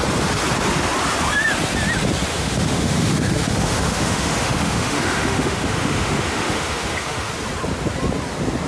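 Ocean surf washing onto the beach, with wind buffeting the microphone in low rumbling gusts.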